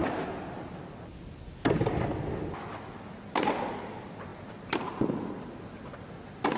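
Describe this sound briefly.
Tennis ball struck back and forth with rackets in a rally.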